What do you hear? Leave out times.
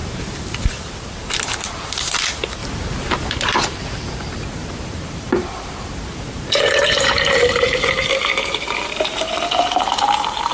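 Water poured from an electric kettle into a stainless steel vacuum flask.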